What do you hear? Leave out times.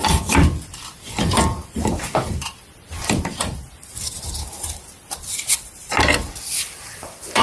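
Steel pry bar levering a front brake caliper off its disc, with irregular metallic knocks, clicks and scrapes, some clanks ringing briefly.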